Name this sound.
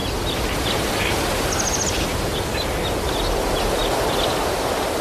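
birds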